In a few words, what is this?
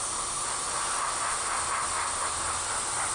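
airbrush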